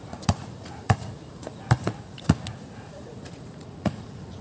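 Basketball being dribbled on a concrete court: sharp single bounces about twice a second, a pause after about two and a half seconds, then one more bounce near the end.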